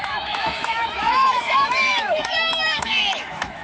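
Spectators cheering and shouting in high, excited voices, several at once, dying down about three and a half seconds in. Under the voices there are short sharp taps at about three a second.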